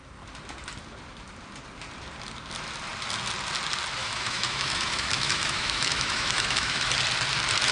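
Model First Great Western HST train running along the track past the microphone: a dense rattle of wheels on rail that grows steadily louder over several seconds, then cuts off suddenly near the end.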